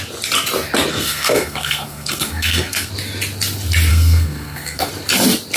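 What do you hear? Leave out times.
Several people eating at a table: chewing and mouth noises, with scattered short clicks of spoons against steel plates and bowls.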